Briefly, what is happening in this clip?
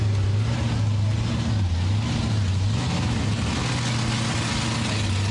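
Car engine running loud and close.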